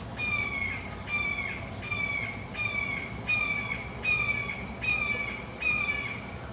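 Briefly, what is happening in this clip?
Red-shouldered hawk calling.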